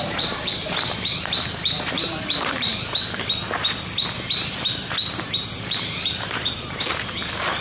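Steady high-pitched insect drone in tropical forest, with a quick regular run of short chirps, about three a second, that thins out near the end, and a few sharp knocks.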